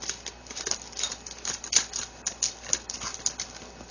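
A chihuahua rummaging nose-first through a paper gift bag, the paper, cards and small boxes inside rustling and crinkling in a quick, irregular run of short crackles.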